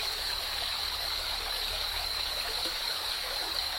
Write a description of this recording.
Streams and birdsong, The sound of water streams, Cicadas cry